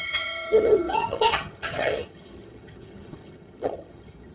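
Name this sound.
child laughter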